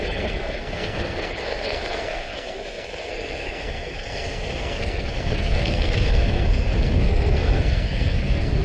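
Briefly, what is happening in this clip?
Wind rushing over the microphone during a fast downhill run, over the steady hiss and scrape of Trikke Skki blades carving on groomed snow.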